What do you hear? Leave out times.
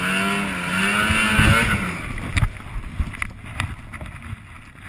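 Snowmobile engine revving up and down again and again while ploughing through deep snow, its pitch rising and falling in surges.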